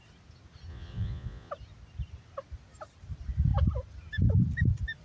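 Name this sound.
birds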